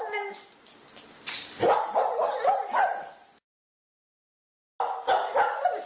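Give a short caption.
A dog barking and yipping in short bursts.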